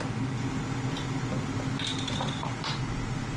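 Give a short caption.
A Ninja dual-drawer air fryer's fan runs with a steady low hum.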